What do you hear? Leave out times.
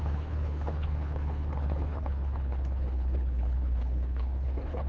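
VW T3 Syncro van driving slowly over loose rock, its engine a steady low drone, with gravel crunching and crackling under the tyres.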